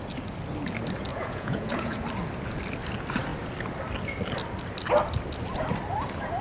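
Dogs eating raw chicken on bones, with scattered small crunching clicks as they chew, and one louder short sound about four and a half seconds in.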